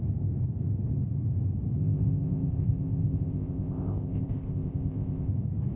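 Airliner cabin noise in cruise: a steady low rumble of the engines and airflow heard from inside the cabin.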